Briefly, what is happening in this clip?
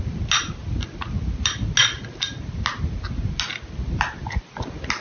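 A small spoon stirring a thick paste of mashed banana, ground flaxseed and yogurt in a white scalloped porcelain bowl.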